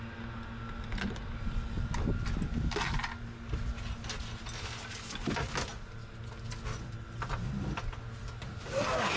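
Scattered knocks, rattles and thuds of handling on a fiberglass boat deck as a large catfish is picked up, with one sharp knock about five and a half seconds in and a burst of rustling near the end. Underneath is the steady hum of a trolling motor holding the boat in place on Spot-Lock.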